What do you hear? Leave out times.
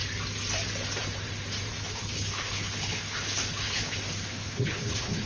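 Kitchen mixer tap running steadily into a stainless steel sink, the water splashing over a whole raw chicken as it is rinsed by hand, with a few small knocks.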